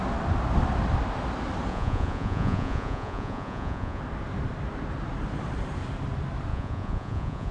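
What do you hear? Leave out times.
Street traffic: cars passing along a busy road.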